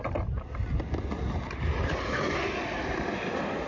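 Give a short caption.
Skateboard wheels rolling on concrete.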